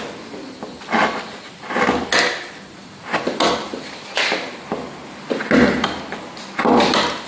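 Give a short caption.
Hand chisel paring soft wood pulp carving on a picture frame's ornaments.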